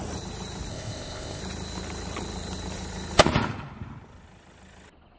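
Sony Fireworks 'Poland' sky shot, a multi-shot aerial firework cake, firing: a steady hiss with a few faint pops, then one sharp, loud bang about three and a half seconds in that dies away within half a second.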